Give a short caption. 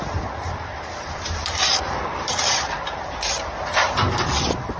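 Bricklayer's trowel scraping and spreading mortar along the top of a brick course: a string of short, sharp scrapes over a softer rubbing.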